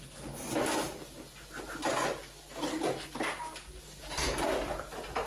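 A kitchen pull-out drawer knocks open, with one loud knock about half a second in. Then comes a series of lighter clatters as plastic cups and lids are rummaged through and taken out.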